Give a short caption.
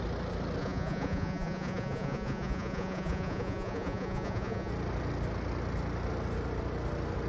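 Rover petrol lawn mower engine running steadily at speed, driving a burnishing pad fitted in place of the blade against a sealed concrete floor.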